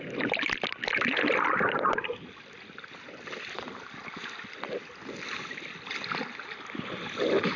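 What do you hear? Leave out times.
Water heard through an underwater camera.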